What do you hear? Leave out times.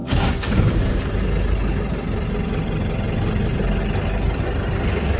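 Safari vehicle's engine idling with a steady low rumble, heard from inside the vehicle.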